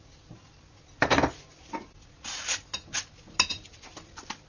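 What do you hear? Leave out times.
Scattered light clicks, taps and knocks of hands handling tools and a metal tube at a wall.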